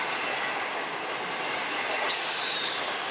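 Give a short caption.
Passenger coaches rolling past close by: a steady rumble of wheels on rail with a clatter over the rail joints.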